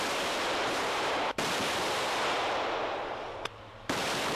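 Heavy sustained automatic gunfire, a dense loud crackle of rapid shots, broken by a short gap about one and a half seconds in and another near the end.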